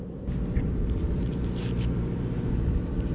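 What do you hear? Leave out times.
Fishing boat's engine running steadily with a low drone. A few brief scrapes and clicks of fishing tackle being handled sound over it.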